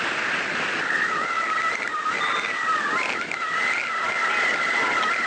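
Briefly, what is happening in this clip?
Airflow rushing over a camera microphone on a hang glider in flight, with a steady high whistle-like tone that slowly wavers in pitch.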